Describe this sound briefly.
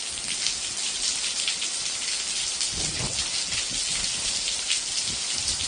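Heavy rain falling steadily on trees and ground: a dense, even hiss of drops with fine pattering. A few brief low rumbles come through now and then.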